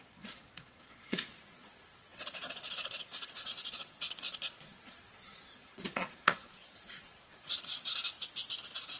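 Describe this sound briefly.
Charcoal pencil and a paper blending stump working on drawing paper.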